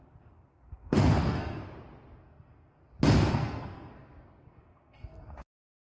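Black-powder Böller salute cannons firing: two loud shots about two seconds apart, each followed by a long rolling echo that dies away. A little after the second shot the sound stops abruptly.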